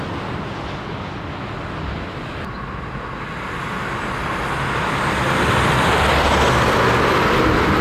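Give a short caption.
Scania heavy vehicle's diesel engine running under way, with steady road and tyre noise.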